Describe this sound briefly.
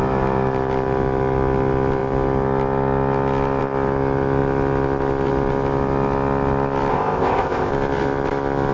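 Modified Honda Ruckus scooter engine running at a steady cruising speed, a steady drone that holds one pitch after climbing just before.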